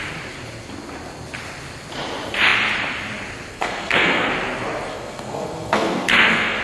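Billiard balls and cue tip clicking on a carom table in a reverberant hall: a few sharp clicks, the loudest about three and a half and six seconds in, each followed by a ringing echo.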